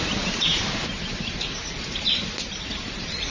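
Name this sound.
bird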